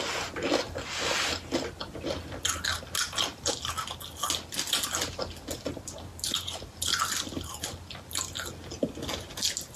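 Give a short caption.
A person chewing loaded nachos, with many short, faint crunches of tortilla chips.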